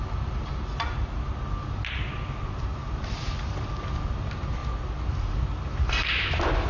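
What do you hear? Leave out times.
Snooker shot: a sharp click of the cue striking the cue ball.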